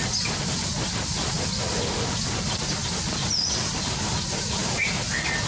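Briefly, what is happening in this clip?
Outdoor garden ambience: a steady low rumble with a few short, high bird chirps scattered through.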